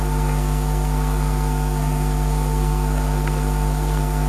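Steady electrical hum: a low drone with a ladder of fainter, higher steady tones above it, unchanging in level.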